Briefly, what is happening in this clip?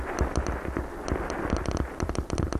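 Bicycle rattling over a rough, rutted dirt track: dense, irregular clicks and knocks from the bike jolting over bumps, over a steady low rumble from the tyres on the ground.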